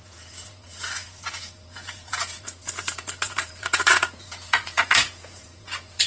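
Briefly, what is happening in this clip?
Small plastic diamond-painting drills being poured from a little container into a tray: a soft rattling hiss.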